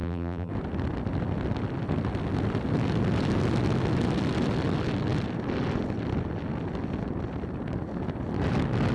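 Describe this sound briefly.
Wind buffeting the microphone of a helmet camera while riding a scooter along a road, blended with the machine's engine and tyre noise.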